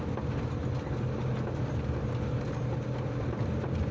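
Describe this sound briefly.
Old truck's engine running steadily under way, heard from inside the cab.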